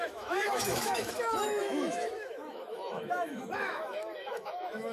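Crowd of spectators shouting and talking over one another, urging on a pulling horse, with a louder burst of shouts about half a second in.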